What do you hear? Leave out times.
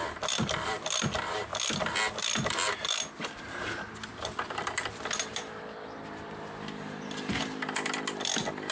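Hand ratchet wrench clicking in runs of strokes as the oil filter housing cap is wound down until it seats.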